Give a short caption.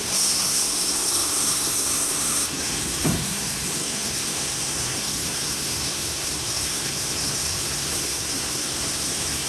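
CNC lathe machining a Delrin AF plastic bushing: a steady hiss of the spinning spindle and coolant spray.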